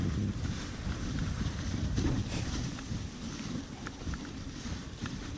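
Dog sled running over packed snow: a steady rumble from the sled, with wind buffeting the microphone and light scattered clicks.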